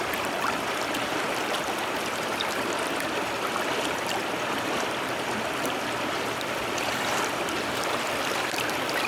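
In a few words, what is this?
water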